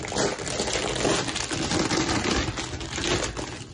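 Clear plastic wrapping crinkling in irregular crackles as a rolled canvas is pulled out of it. The crackling thins out near the end.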